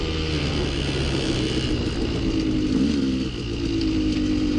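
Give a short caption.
KTM 200 XC-W single-cylinder two-stroke dirt bike engine running through an FMF Turbine Core spark-arrestor silencer as it is ridden.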